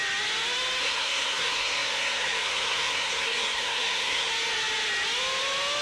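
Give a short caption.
A GEPRC Mark 4 FPV quadcopter's brushless motors and propellers whining in flight, heard from the drone's onboard camera. The whine holds a steady pitch with small dips and rises as the throttle changes.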